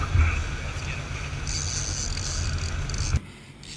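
Low rumble of wind buffeting the camera microphone, with hiss, on a boat under way in rough seas. The rumble cuts off suddenly about three and a half seconds in.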